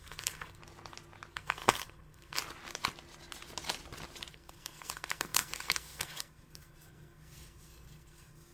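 Paper sticker sheets rustling and crinkling as they are handled and leafed through, busy for about seven seconds, then quieter and sparser.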